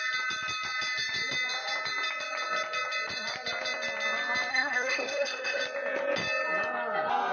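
Hanging brass temple bell rung by hand in rapid, continuous strokes, so that each clang runs into a sustained metallic ring. The ringing cuts off suddenly less than a second before the end, and a crowd of voices carries on underneath.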